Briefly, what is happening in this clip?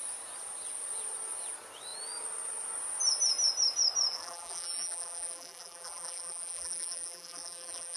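Strawberry finch (red avadavat) singing.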